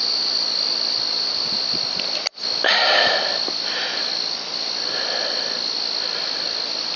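Steady high-pitched hiss of night ambience in the scope's recording, broken about two and a half seconds in by a single sharp crack and a split-second dropout, followed by a few faint, softer sounds.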